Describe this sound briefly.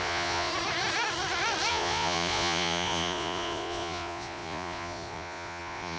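Radio-controlled model racing hydroplanes running at speed, their small engines giving a high, buzzing whine.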